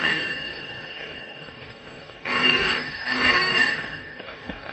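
Desk telephone bell ringing: one ring near the start, then two short rings in quick succession about two seconds in, with ringing hanging on between them.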